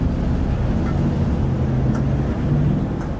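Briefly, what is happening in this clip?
Okonomiyaki sizzling on a large flat-top griddle: a steady hiss over a low rumble.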